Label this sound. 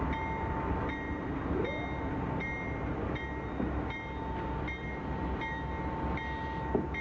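locomotive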